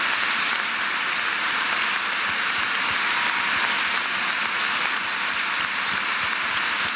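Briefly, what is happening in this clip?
Large audience clapping: a long, steady round of applause.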